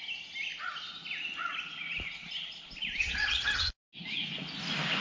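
Songbirds chirping, many short, quick calls overlapping, with a brief low rumble about three and a half seconds in. After a sudden cut, a steady rushing hiss.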